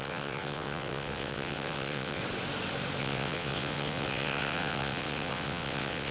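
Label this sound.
arena ambience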